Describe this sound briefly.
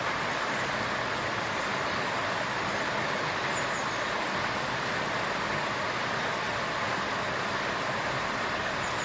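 Steady rushing of a stream's flowing water.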